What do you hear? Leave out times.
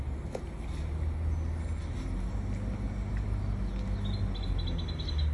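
Low, steady hum of a hovering hummingbird's wingbeats.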